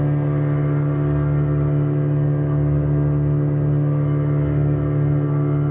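Motorboat engine running at a steady speed, a constant droning hum with a fluttering low rumble under it.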